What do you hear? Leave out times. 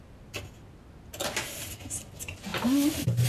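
Unboxing packaging being handled: a few light clicks.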